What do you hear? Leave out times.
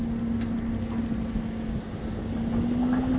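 Diesel engines of excavators and dump trucks running together.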